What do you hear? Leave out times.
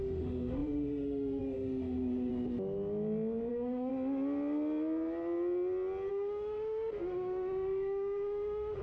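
Kawasaki ZX-25R inline-four engine through an aftermarket Pro Race exhaust, heard close to the exhaust tip while riding. The high-pitched exhaust note rises and falls with the revs and steps suddenly in pitch at several gear changes.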